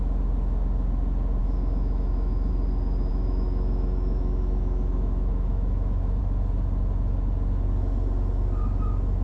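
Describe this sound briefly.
Truck diesel engine and loader-crane hydraulics running steadily.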